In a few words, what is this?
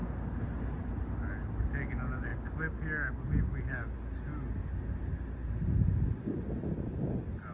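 urban ambience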